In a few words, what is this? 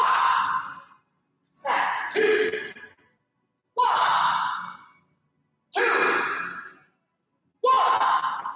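human voice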